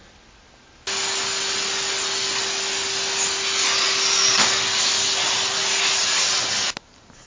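Canister vacuum cleaner running steadily on carpet, a constant hum under a high wavering whistle. It cuts in sharply about a second in and cuts off abruptly near the end, with one sharp knock midway.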